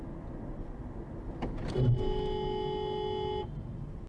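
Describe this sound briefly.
Steady road and engine noise inside a moving car.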